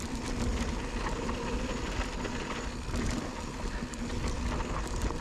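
Mountain bike rolling downhill over loose, rutted dirt: a steady, noisy rumble of tyres on the trail with frequent small rattles and clicks from the bike jolting over the ruts.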